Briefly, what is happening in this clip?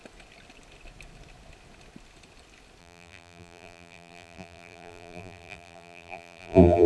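Underwater sound from a snorkeler's camera: a faint steady hum with scattered small clicks.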